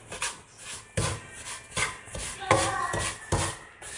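Wooden spatula stirring and scraping semolina in ghee around a metal kadhai, in repeated short strokes about two or three a second, as the semolina is roasted.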